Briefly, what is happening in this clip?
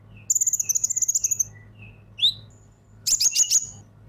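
Caged male sunbird (kolibri ninja) singing.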